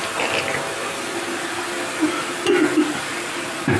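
Bathroom tap running steadily into the sink while teeth are brushed, with a short voice sound near the end.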